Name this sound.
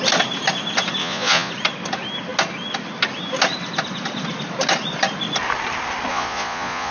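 fence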